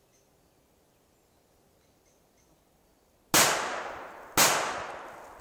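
Firecracker going off twice on a tree stump: two sharp bangs about a second apart, each fading away over roughly a second. The first bang is the loudest.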